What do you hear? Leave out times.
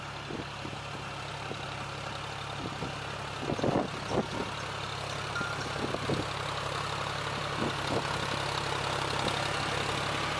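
John Deere 5045D tractor's three-cylinder diesel running steadily under load while its PTO-driven rotavator churns wet paddy mud, with irregular knocks and clatter throughout.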